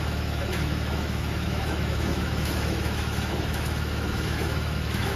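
Motorcycle engine idling steadily, with no revving.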